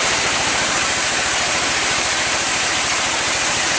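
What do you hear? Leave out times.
Powered sawmill saw running steadily as mahogany slabs are fed through it, a constant loud machine drone with no pauses.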